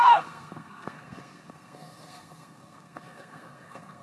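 A man's shouted call, cut off within the first half-second, then faint open-air background with a few soft, distant knocks.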